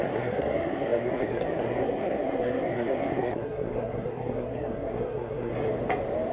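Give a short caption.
Steady rush of fast, turbulent river water below, with a faint low steady hum underneath.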